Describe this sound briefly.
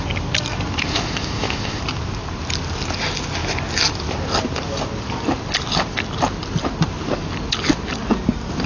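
Close-miked eating.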